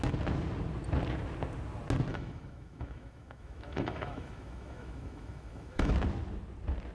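Fireworks bursting in a display: four sharp bangs about two seconds apart, the loudest about five and a half seconds in, with fainter pops and a low rumble between them.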